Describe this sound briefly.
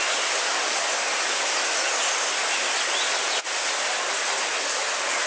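Steady heavy rain falling on trees and foliage, an even, unbroken hiss.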